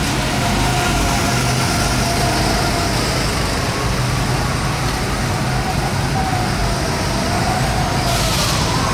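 Steady motor or vehicle drone with a low hum and faint wavering tones, and a short burst of hiss about eight seconds in.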